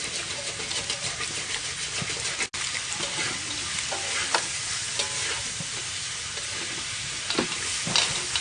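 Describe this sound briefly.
Hard-boiled duck eggs being peeled by hand in a steel basin of water: small crackles and clicks of breaking shell and light splashing, over a steady crackling hiss.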